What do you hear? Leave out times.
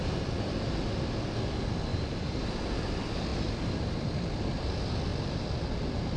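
TVS Apache RTR 200 4V single-cylinder motorcycle engine under way.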